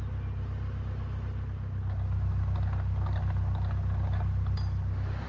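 Narrowboat engine ticking over at a low, steady idle: a deep, even hum.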